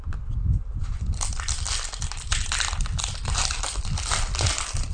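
Foil wrapper of a 2020 Panini Prizm football card pack crinkling and tearing as it is ripped open by hand, starting about half a second in.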